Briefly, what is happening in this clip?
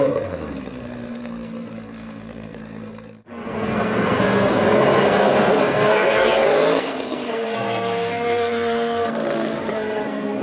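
Group C sports-prototype race cars at full throttle.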